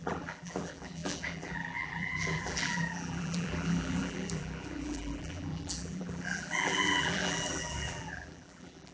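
Puppy playing with a toy on a tile floor: scattered clicks and taps as it chews and pushes the toy. Two long calls sound over it, each falling in pitch at the end, one about two seconds in and a louder, longer one near the end.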